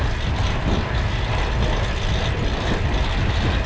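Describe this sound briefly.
Steady wind rush on the microphone of a bicycle being ridden fast, with city traffic around it.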